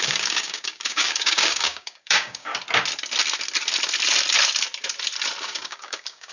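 Crinkly foil wrapping of a replacement water-filter cartridge being torn open and crumpled by hand, a busy crackling that thins out near the end.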